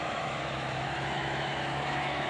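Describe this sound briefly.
Two diesel tractor engines, a Massey Ferguson 375 and a Belarus 510 hitched ahead of it, running steadily under heavy load as they pull a loaded sugarcane trolley.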